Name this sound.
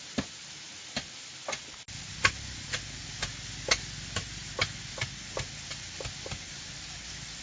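knocking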